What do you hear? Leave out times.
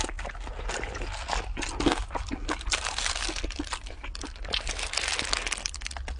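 Close-miked mukbang eating: crunchy bites and chewing of a burger, mixed with crinkling of its paper wrapper and the packaging.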